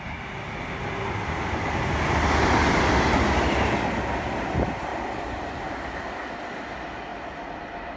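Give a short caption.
Class 37 diesel locomotive 37401, with its English Electric engine, passing through the station without stopping.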